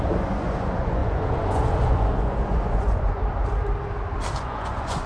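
Footsteps crunching on gravel, a step every half second or so from about one and a half seconds in, over a steady low rumble.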